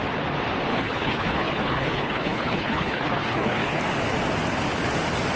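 Steady rushing water: an even hiss that does not let up.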